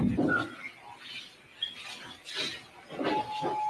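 Movement in a courtroom: a loud bump right at the start, then scattered knocks and rustling as people shift about, with a faint thin tone near the end.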